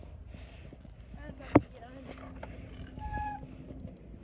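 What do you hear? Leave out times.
Phone camera being handled and passed from hand to hand: a faint steady hum for most of the time.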